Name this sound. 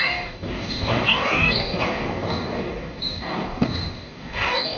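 cat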